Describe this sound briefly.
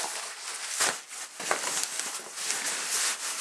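Rustling and crinkling of the nylon fabric of a 5.11 Rush 72 backpack and the gear being stuffed into it by hand. Scattered clicks and brief knocks run through it.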